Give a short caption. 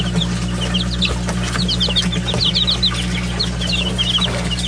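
A group of baby chicks peeping: many short, high chirps in quick succession, over a steady low hum.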